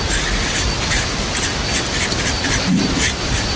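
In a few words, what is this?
paintbrush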